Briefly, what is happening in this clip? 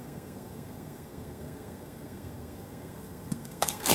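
Propane room heater running, a steady low hum.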